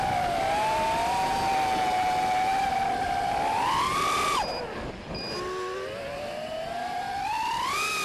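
FPV drone's brushless motors and propellers whining through the onboard camera's microphone. The pitch climbs with throttle to a peak about four seconds in, drops sharply, then climbs again to a second peak near the end before falling away. Faint short beeps come in the dip between the two.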